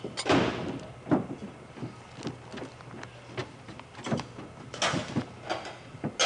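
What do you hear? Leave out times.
Aluminium cooking pot and its metal lid clattering and clinking as they are handled: a string of sharp metallic knocks.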